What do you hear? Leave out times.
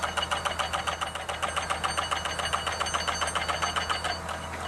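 Ingersoll Rand CM470 crawler drill running.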